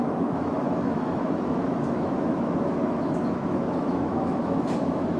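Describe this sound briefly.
Steady hum and running noise of a Japanese diesel railcar heard from inside the car.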